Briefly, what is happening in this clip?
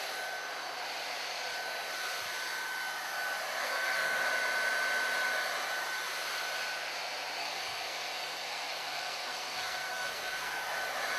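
Heat gun with a reflector nozzle blowing hot air in a steady rush with a thin high whine, shrinking a heat-shrink molded boot down onto a cable.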